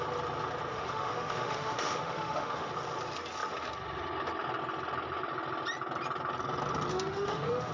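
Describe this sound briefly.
John Deere farm tractor's diesel engine running steadily while pulling a disc implement through the soil.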